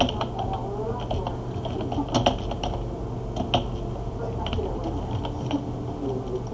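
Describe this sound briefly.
Computer keyboard keys clicking in irregular runs of keystrokes as a line of text is typed.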